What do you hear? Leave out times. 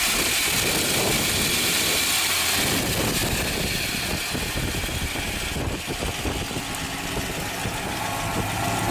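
1965 Dodge Coronet 500's fuel-injected 318 poly V8 idling, heard close to the open engine bay.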